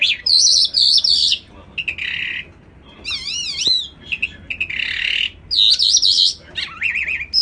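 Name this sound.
songbird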